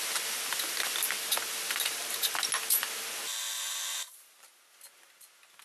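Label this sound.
metal folder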